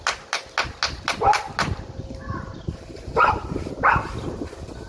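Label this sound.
dog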